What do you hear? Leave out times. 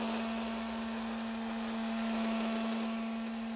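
Electric sander running on bare wood with 80-grit sandpaper, stripping leftover varnish.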